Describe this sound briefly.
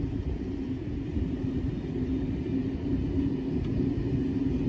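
SNCB passenger train running past on a far track.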